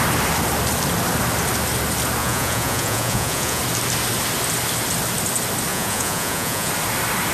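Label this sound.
wind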